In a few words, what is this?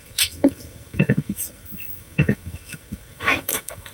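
computer clicks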